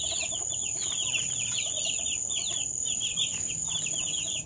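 A brood of week-old chicks peeping continuously: many short, quick, falling cheeps that overlap. A steady high-pitched cricket trill runs behind them and breaks off briefly near the end.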